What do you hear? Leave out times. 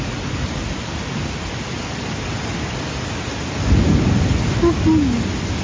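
Torrential rain falling steadily and pouring off overflowing gutters.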